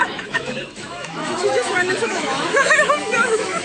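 Several people talking over one another in indistinct chatter, growing louder from about a second in.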